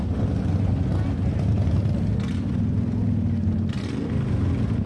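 Several motorcycles riding slowly past, their engines making a continuous low, pulsing rumble.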